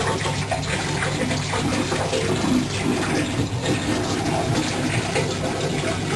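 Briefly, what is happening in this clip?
A man urinating into a toilet bowl.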